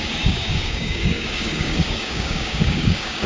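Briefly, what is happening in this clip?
Mountain bike riding down a dirt singletrack: knobby tyres rolling over the dirt and the bike rattling and clattering over bumps, with rushing wind on the microphone.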